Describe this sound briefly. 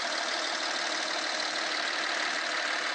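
Hyundai Veracruz's V6 CRDi diesel (S2 engine) idling steadily under the open hood.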